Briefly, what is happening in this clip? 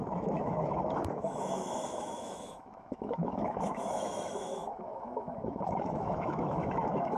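Scuba regulator breathing underwater: a short hiss with each inhalation.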